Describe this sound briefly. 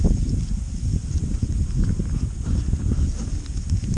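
Wind buffeting the handheld camera's microphone in a low, uneven rumble, with irregular footsteps crunching in snow.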